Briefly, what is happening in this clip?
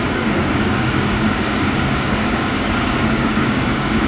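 Steady low hum of a river cruise ship under way, with a constant rushing noise over it and no distinct events.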